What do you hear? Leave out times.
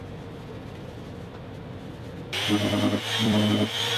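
A steady low hum.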